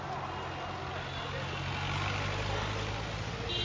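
Street traffic: a vehicle engine running close by with a steady low hum that swells as it passes, and a short high beep near the end.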